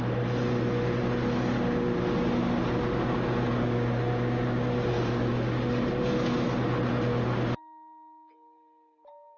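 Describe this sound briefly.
Toro TimeCutter 75750 zero-turn riding mower's engine running.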